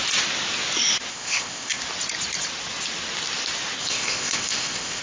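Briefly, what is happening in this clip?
Someone eating soft ripe mango: scattered wet smacks and clicks of biting and chewing at uneven intervals.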